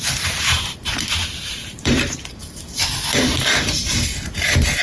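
Kitchen knife slicing a raw apple into rings: quiet crisp crunching with a few sharp clicks.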